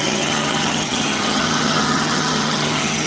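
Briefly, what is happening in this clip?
Diesel engine of heavy construction machinery running steadily.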